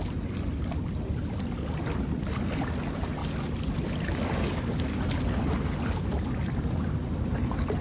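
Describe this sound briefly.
Steady low rumble of wind on the microphone and calm sea lapping on the rocks, with faint scattered ticks and small splashes.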